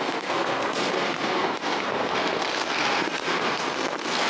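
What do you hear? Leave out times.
Aerial fireworks display: a dense, continuous run of shell bursts, bangs and crackling, with several louder crackling bursts standing out.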